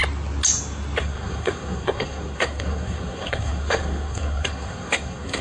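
Baby monkey making a string of short clicks and squeaks, about three a second, irregular, with a louder one a little under half a second in.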